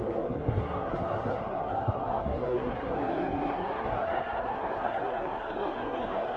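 A large stand of football supporters chanting and shouting together, loud and steady, a mass of voices with no single voice standing out.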